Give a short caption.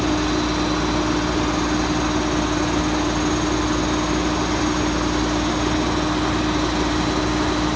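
Diesel engine of a Mack Granite garbage truck running steadily with a constant droning tone while it powers the truck's hydraulic knuckle-boom Bagster crane.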